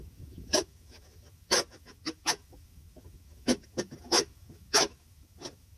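A small hand tool scraping in short, quick strokes, about ten of them at irregular intervals.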